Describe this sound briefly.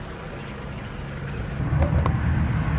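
Shallow stream water trickling steadily over rocks.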